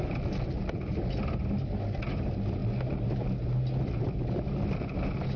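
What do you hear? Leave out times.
Mitsubishi 4x4's engine running hard, heard from inside the cabin as it is driven over a rough dirt track, with scattered knocks and rattles from the body over the bumps.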